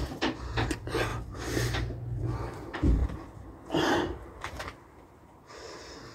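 Aluminium pigeon-loft door and its latch being handled: a string of clicks and knocks, a dull thump about two and a half seconds in, and a rustle a second later.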